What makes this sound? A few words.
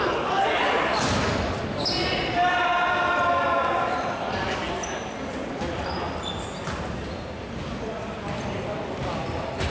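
buzzer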